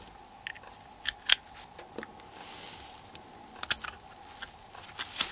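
Small sharp clicks and taps of a Nokia 6300's plastic housing parts being handled and pressed together, about eight of them at irregular intervals over a faint steady hum.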